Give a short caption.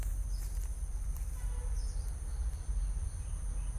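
Distant approach of a WDP4D diesel locomotive.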